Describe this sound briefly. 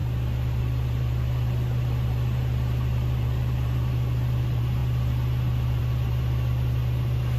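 Engine and propeller of a PJC-2 Harlow light aircraft droning steadily in flight, heard inside the cabin.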